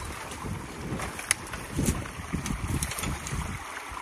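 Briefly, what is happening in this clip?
Sticks and branches being pulled and pried out of a beaver dam with a long-handled tool: scattered sharp cracks and knocks, with splashing. Behind them water rushes steadily through the dam, and wind buffets the microphone in low gusts.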